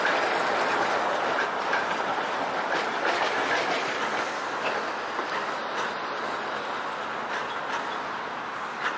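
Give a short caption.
Articulated electric tram passing close by, its wheels rolling and clicking over the rails. The sound fades slowly as the cars go past.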